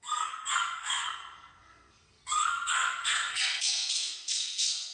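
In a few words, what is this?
monkey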